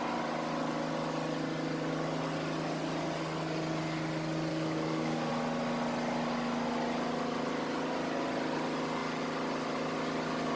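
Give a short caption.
A tug boat's diesel engines running loudly, heard inside the engine room: a dense, steady drone with several steady humming tones.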